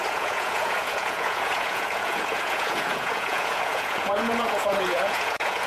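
A steady rushing noise, like running water, with a faint voice briefly heard a little after halfway.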